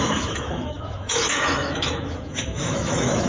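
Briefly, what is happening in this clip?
Scattered metallic clanks and a scrape as the pins and stands of a solid-steel portable livestock loading chute are handled.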